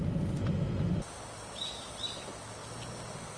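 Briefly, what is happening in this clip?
Car driving slowly along a narrow road, heard from inside the cabin: a low engine and tyre rumble that grows louder.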